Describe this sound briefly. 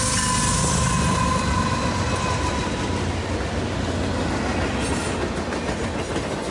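CSX Q404 freight train passing close by.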